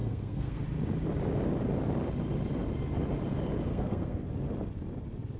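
Motorcycle engine running steadily while being ridden, with wind rumbling on the microphone; it cuts off suddenly near the end.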